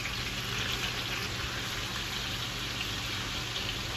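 Asparagus-stuffed chicken thighs searing in a hot skillet, a steady sizzle.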